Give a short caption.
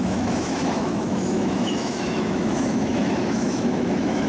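Intermodal freight train's container cars rolling past close by: a steady rumble of steel wheels on rail, with occasional knocks at rail joints and a faint high-pitched squeal that comes and goes.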